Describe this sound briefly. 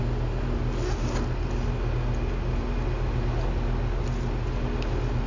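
Air-conditioner condenser starting up after its contactor pulls in.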